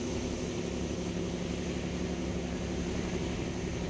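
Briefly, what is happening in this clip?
MÁV class M41 diesel-hydraulic locomotive working hard as it pulls a passenger train away from a standstill, together with wheel and rail noise.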